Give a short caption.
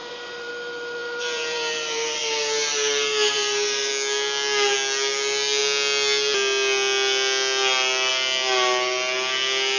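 DeWalt benchtop thickness planer running with a steady motor whine.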